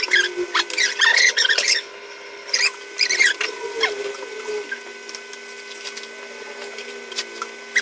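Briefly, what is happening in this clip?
Children eating cup ramen at a table: spoons and chopsticks clicking and scraping on bowls, with squeaky noodle slurps. These come as short, irregular clicks and squeaks over a faint steady hum.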